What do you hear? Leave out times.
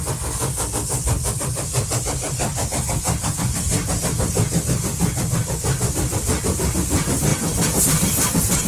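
Sound of a train running, with a fast, even beat.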